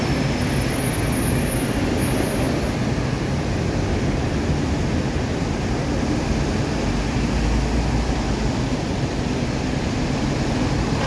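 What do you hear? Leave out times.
Steady city road traffic: buses, cars and trucks running on a busy multi-lane street, an even, unbroken din.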